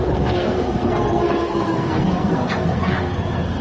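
Electric commuter train with double-deck cars running past a station platform, with a steady hum.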